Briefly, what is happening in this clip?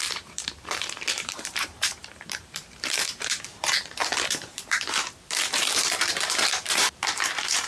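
Clear plastic packaging crinkling and crackling as packets of silicone resin molds and a vinyl zip pouch are picked up and handled.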